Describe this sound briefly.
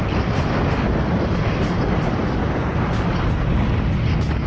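Motorcycle riding at highway speed: a steady rush of wind on the rider's microphone over the running engine.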